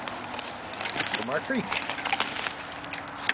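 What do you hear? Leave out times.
Water being scooped from a small flowing creek with a black bucket and tipped into white plastic pails.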